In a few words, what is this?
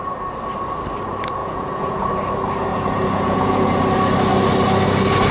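train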